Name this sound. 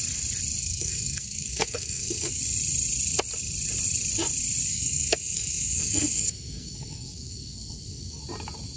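crickets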